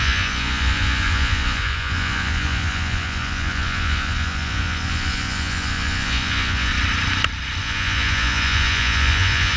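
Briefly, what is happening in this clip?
Go-kart engine running on track, heard from on board.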